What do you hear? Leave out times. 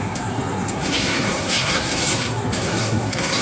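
A few light clicks.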